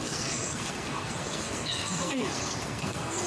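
Outdoor ambience with a bird repeating a short, high call every second or so, and a brief lower falling call about two seconds in.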